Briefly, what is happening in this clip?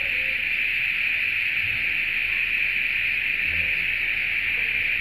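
A chorus of cicadas buzzing, a steady high-pitched drone that never breaks.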